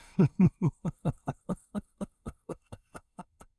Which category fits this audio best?
Sound effects > Human sounds and actions